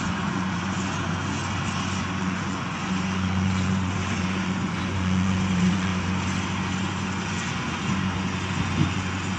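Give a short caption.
Kubota rice combine harvester's diesel engine running steadily under load as it harvests, a constant even drone.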